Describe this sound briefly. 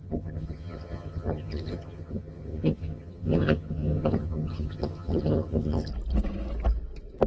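Scuba diver breathing through a regulator underwater.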